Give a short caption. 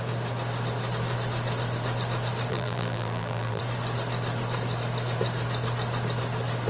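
Small brush scrubbing the circuit board of a car's engine control unit (ECU): rapid scratchy back-and-forth strokes in two long spells.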